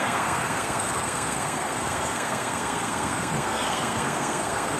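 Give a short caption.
Insects trilling steadily in a high, finely pulsing tone over faint wind noise. A faint low hum from the distant approaching diesel freight locomotive sits underneath, with a few brief bird chirps.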